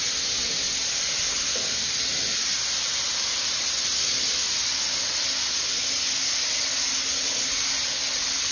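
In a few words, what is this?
paint spray gun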